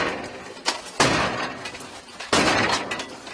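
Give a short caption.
Repeated heavy blows on a metal entry door, each impact ringing and fading.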